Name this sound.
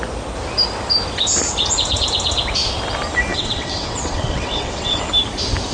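bird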